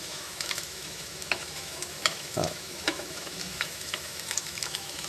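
Shrimp fritters sizzling in shallow oil in a frying pan, a steady hiss with scattered crackles and pops, and chopsticks clicking against the pan as a fritter is turned over. The fritters are golden and nearly done.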